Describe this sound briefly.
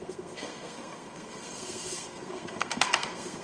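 Knocks, clicks and rattles of a metal computer case being handled and tipped over on a workbench.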